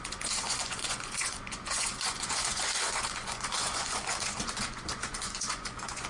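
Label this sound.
handling noise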